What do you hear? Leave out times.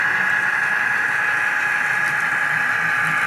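HO scale model of a BN EMD GP15-1 diesel locomotive running with its freight train: a steady mechanical hum with held whining tones that grows louder as the train comes near.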